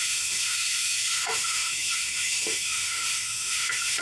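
Finely chopped onions sizzling steadily in hot oil in a metal pot, being fried toward golden brown. A slotted wooden spatula stirring them knocks and scrapes against the pot a few times.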